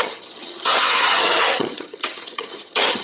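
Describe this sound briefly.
Polystyrene foam packing being handled and pulled out of a cardboard box.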